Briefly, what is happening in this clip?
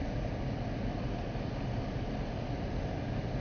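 A car driving slowly along a dirt road, heard from inside the cabin: a steady low rumble of engine and tyres.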